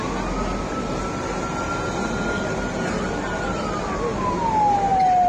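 Emergency vehicle siren in a slow wail: the pitch climbs, holds high for a few seconds, then falls and starts to climb again near the end, loudest at its low point.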